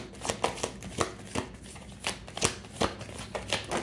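A deck of tarot cards being shuffled by hand: a run of quick, irregular card clicks.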